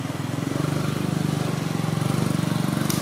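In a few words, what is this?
vehicle engine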